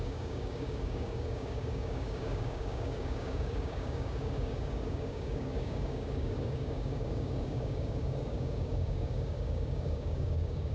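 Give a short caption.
Automatic car wash running, heard from inside the car's cabin.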